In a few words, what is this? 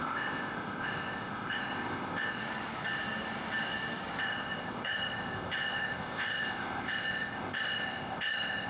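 train bell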